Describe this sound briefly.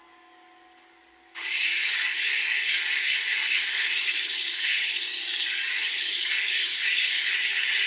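Lapidary flat-lap grinder/polisher (Ameritool Universal Grinder & Polisher) clicking on and running with a steady motor hum.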